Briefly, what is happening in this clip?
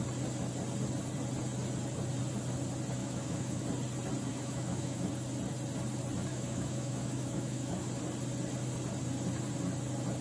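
Tacchi FTC 120 heavy-duty roll lathe running, a steady mechanical hum from its drive as the 1500 mm four-jaw chuck turns.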